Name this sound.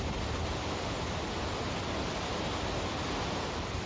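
waterfall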